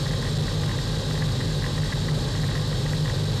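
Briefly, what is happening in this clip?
Microlight aircraft engine running steadily in flight: a loud, unchanging drone with a high hiss over it.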